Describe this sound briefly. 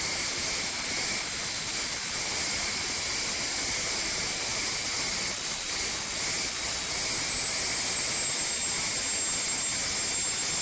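Detroit Diesel Series 60 inline-six diesel running hard under load on an engine dynamometer, a loud steady roar with a high whine on top.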